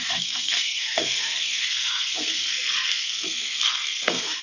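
Raw banana pieces sizzling in a frying pan while a wooden spatula stirs and scrapes them, with a few separate scraping strokes over a steady hiss. The sound drops out for a moment near the end.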